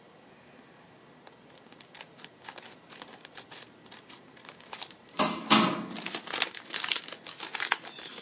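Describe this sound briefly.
A My Little Pony blind bag crinkling and tearing as it is opened by hand.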